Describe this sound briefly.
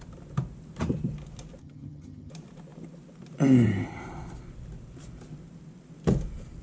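Scattered clicks and knocks as a small bench power supply in a perforated case is picked up, turned and its cord plugged in.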